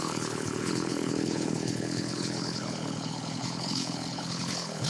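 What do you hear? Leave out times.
Two-stroke chainsaw idling.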